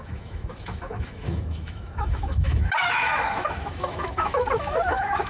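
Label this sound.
rooster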